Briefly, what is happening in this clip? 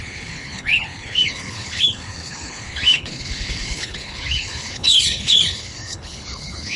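Cockatiels chirping over and over in short calls.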